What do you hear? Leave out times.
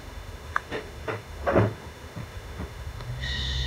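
Small dog snuffling and licking at a hand: soft wet clicks and short breathy puffs.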